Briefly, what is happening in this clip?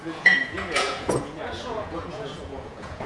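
A pair of competition kettlebells clanking as they are cleaned into the rack position during a long-cycle set.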